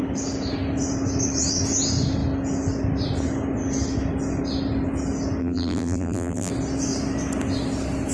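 Small birds chirping, a steady run of short high chirps about two or three a second, over a faint steady hum.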